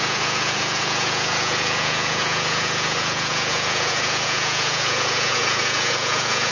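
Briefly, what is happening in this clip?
Small horizontal-shaft gasoline engine running steadily just after being pull-started, belt-driving a chili-and-meat grinder.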